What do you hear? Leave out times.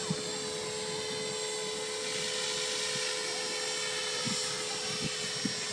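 Align T-REX 450 electric RC helicopter flying at a distance: a faint, steady whine from its motor and rotor.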